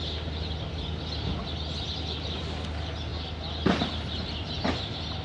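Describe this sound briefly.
Outdoor city-street background: a steady low hum under a dense high chatter of birds in the trees.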